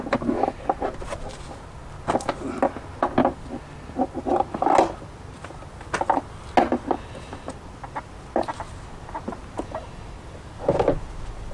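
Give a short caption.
Irregular clicks, knocks and rattles of hand-tool work on an Evinrude E-TEC outboard's air silencer as it is unscrewed and worked loose from the front of the powerhead.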